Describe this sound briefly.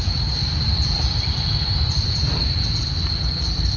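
Insect chorus: one steady high-pitched whine throughout.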